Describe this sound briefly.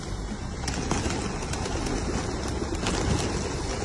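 Flock of feral pigeons cooing and flapping their wings as some take off and land.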